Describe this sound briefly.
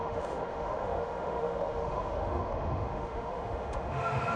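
Narrow-gauge electric train running past, with a steady rumble of wheels on rails.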